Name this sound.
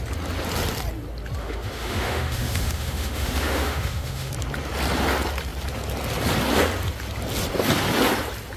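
lake waves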